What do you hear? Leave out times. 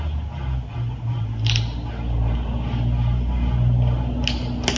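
A handful of sharp clicks and small knocks from hand work at the top edge of a car windshield.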